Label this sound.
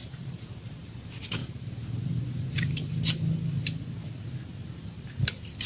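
air rifle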